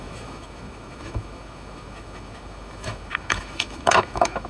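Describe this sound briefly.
A quiet stretch.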